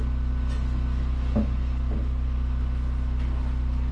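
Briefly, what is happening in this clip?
Wood-Mizer portable bandsaw mill's engine idling, a steady low hum.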